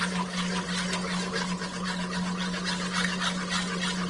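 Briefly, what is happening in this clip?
Wire whisk stirring a thin yogurt and cornstarch mixture in a nonstick pot: quick, uneven scraping and swishing strokes against the pot, over a steady low hum.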